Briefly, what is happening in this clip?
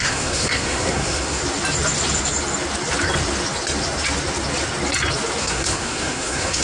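Eggs being cracked and broken open by hand over a glass bowl: scattered sharp shell cracks and taps, about ten in all, over a steady background noise.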